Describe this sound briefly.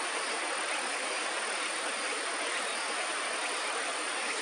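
Steady, even rushing noise of flowing river water, with a thin high steady tone above it.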